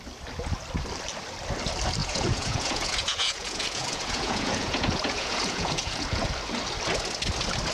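Wind buffeting the microphone, with the sea washing against a boat and scattered sharp clicks.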